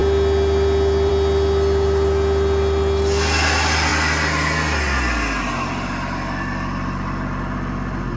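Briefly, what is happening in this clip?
Ditch Witch HX30-500 vacuum excavator running under vacuum: its Kubota diesel engine and positive-displacement blower with a steady high whine.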